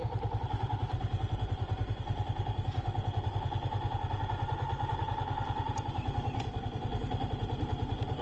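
Small motorcycle engine idling steadily close by, an even, fast low putter that holds the same speed throughout.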